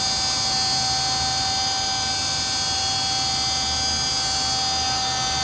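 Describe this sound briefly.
Small electric motor of a model overhead crane whining steadily as its hoist lowers a barrel on the hook.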